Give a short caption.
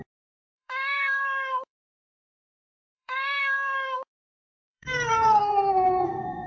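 Domestic cat meowing.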